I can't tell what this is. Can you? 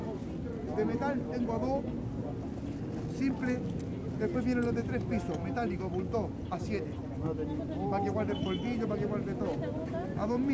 Speech > Conversation / Crowd
Vendedor de grinder smoking
Vocal sound of a street vendor on a bus offering smoking grinders and in conversation with customers.
South, Chile, America, recording, field, Valparaiso, vendor